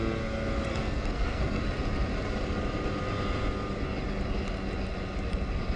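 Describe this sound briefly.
Lambretta scooter's two-stroke single-cylinder engine running under way.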